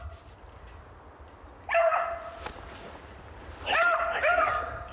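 A beagle baying on a hare's trail in short, sliding calls: one right at the start, one about two seconds in, and two more close together around four seconds in.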